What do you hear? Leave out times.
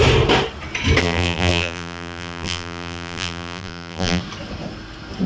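Kitchen knocks and clatter.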